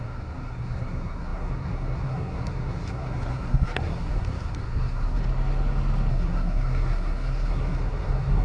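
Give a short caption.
Motorboat engine running with a steady hum, under rushing, splashing wake water and wind on the microphone, slowly growing louder.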